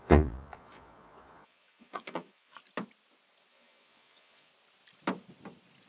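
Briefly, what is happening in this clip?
A canoe being paddled.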